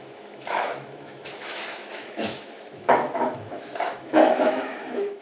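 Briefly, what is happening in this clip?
Cutlery and plates clinking in a series of short knocks while people eat, with low indistinct voices in between.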